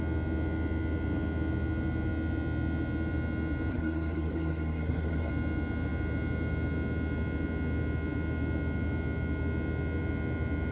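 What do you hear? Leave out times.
Cabin noise of a Boeing 737-900ER climbing after takeoff: its CFM56-7B turbofan engine runs with a steady low rumble and several whining fan tones.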